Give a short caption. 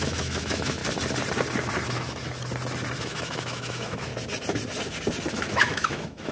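Sanding block rubbed by hand over a wooden kitchen cabinet door in quick back-and-forth strokes, scuffing the old finish to prepare it for paint.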